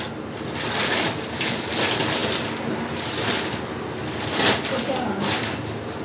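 Thin plastic bag crinkling and rustling in irregular bursts as it is handled and pulled back from blocks of paraffin wax.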